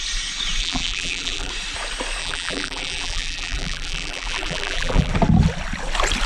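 Steady background hiss, then a hooked smallmouth bass splashing at the surface as it is reeled in to the kayak, louder and more frequent toward the end.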